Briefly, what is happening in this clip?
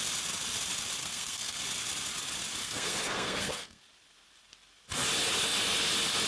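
3D-printed propane–oxygen rocket engine firing with a steady rushing hiss.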